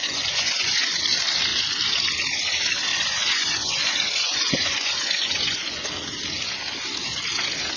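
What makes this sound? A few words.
frying chicken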